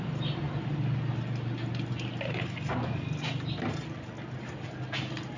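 Scattered light clicks and taps of kitchen handling over a steady low hum, with one sharper knock about three and a half seconds in.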